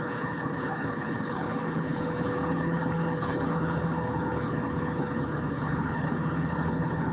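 Steady mechanical hum of heavy machinery running, with a constant whine over it.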